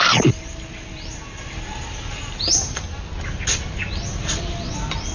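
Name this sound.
bird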